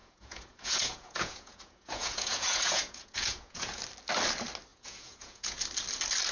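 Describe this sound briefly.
Plastic wrapping crinkling and tearing in a run of short rustles as a shrink-wrapped trading-card box is opened and a card pack is torn open by hand.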